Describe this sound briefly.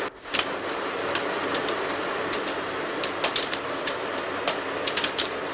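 Assembly-line factory noise.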